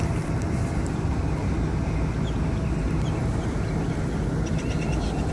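Car engine idling steadily, a constant low rumble, with a few faint high chirps in the second half.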